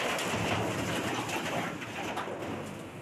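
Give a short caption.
SANY crawler excavator digging blasted quarry rock: its diesel engine runs under load while the steel bucket scrapes and crunches through broken stone and loose rocks clatter and grind.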